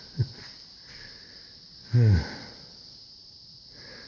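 A man's short murmured 'hmm', falling in pitch, about two seconds in, with a tiny grunt just before it, over a steady faint high hiss.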